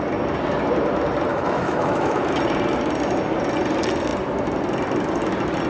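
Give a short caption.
BNSF mixed freight train with diesel locomotives crossing a steel railroad bridge: a steady running noise of wheels and cars on the track.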